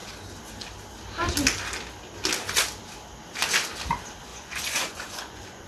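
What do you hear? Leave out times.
Gift wrapping paper rustling and crinkling in several short bursts as a present is unwrapped by hand.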